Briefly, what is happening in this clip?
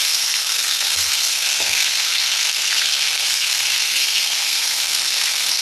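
Masala-stuffed green chillies sizzling in shallow oil in a kadhai over a high flame, a steady hiss, while being turned with tongs.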